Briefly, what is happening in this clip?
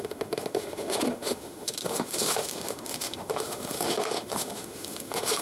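Plastic shrink wrap being slit with a knife and torn and crinkled off a cardboard game box, in intermittent bursts of rustling with a few sharp taps.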